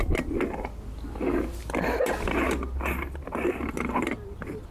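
Handling of coffee-making gear: a few quick clicks, then stretches of scraping and rattling, as a coffee tin and a stovetop moka pot are worked while the coffee is prepared.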